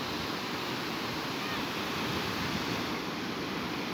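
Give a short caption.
Atlantic surf breaking on a sandy beach: a steady, rushing wash of waves.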